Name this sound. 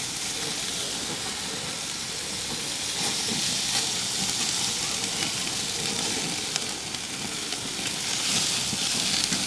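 grilling meat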